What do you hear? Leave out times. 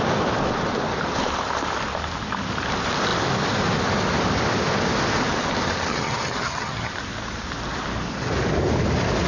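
Small sea waves breaking and washing up a pebble beach.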